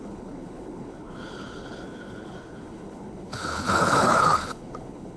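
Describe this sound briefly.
A sleeping woman snoring.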